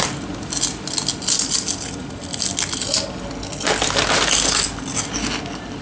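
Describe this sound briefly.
Crunching and chewing a potato chip.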